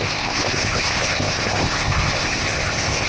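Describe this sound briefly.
Shallow stream water trickling over rocks, a steady hiss of running water.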